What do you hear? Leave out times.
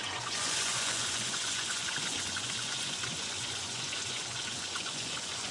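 A river running over rocks as a steady rushing.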